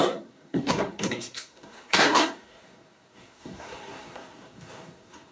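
Metal clicks and clanks of pliers working the nut of an old toilet supply line at the shutoff valve, loosening it, with the loudest clank about two seconds in. Fainter handling noise follows as the fitting is turned by hand.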